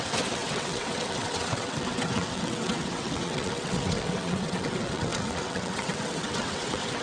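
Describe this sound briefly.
G scale model train running on its track: the electric motor's steady, slightly wavering whine over the rumble and clicking of the wheels on the rails.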